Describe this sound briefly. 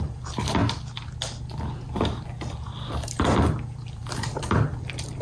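Great Pyrenees puppy gnawing and crunching a large chew bone, with irregular sharp cracks.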